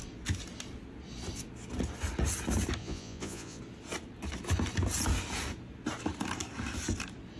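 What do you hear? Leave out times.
Packaging being undone by hand: irregular rustling, scraping and sharp clicks as the ties holding the plastic toys in their box are worked loose.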